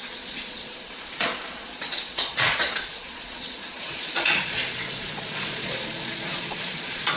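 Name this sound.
frying pan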